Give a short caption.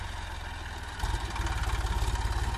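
HMT 3522 tractor's diesel engine running hard under load, hitched to a loaded trailer on soft ground.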